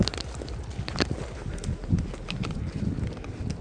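Footsteps crunching through dry leaf litter and brush on a forest floor at a quick pace, with scattered twig snaps and crackles. A heavier thump comes right at the start.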